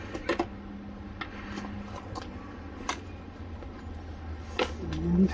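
Vinyl gutter end cap being forced by hand onto the end of a vinyl gutter section, a tight fit: a few sparse, light plastic clicks and taps as it is worked around the rim.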